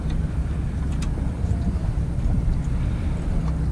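Mercury 150 outboard motor idling steadily, a low even hum, with a few faint clicks of handling on the boat.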